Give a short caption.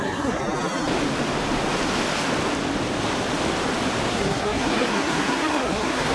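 Breaking surf and choppy sea with wind buffeting the microphone, over the low drone of a center-console boat's twin outboard engines running through the waves.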